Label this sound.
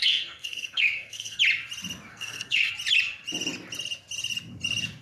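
budgerigar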